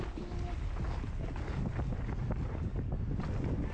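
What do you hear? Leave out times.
Heavy wind buffeting the microphone throughout.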